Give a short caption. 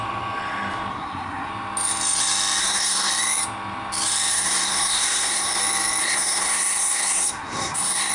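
A power grinder runs with a steady motor hum while a steel knife blank is pressed to it in repeated passes.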